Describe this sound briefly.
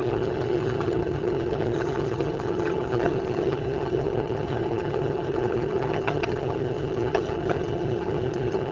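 Benchtop drill press running with a small end mill cutting a slot in the cover of an ABS brake control module as it is guided by hand along the cutter: a steady motor hum, with scattered light ticks of the cutter chipping the cover.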